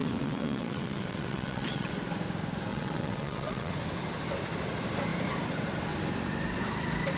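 Hero Splendor XTEC motorcycle riding at low speed, its single-cylinder engine running steadily under wind and road noise.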